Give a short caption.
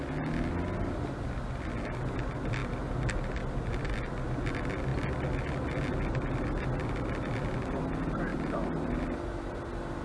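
Car engine and road noise heard inside the cabin, with the engine note rising as the car pulls away from a near standstill.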